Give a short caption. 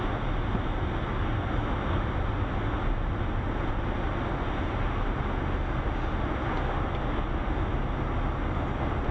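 Steady road and engine noise heard inside a car cruising on a highway: a low rumble with tyre hiss over it.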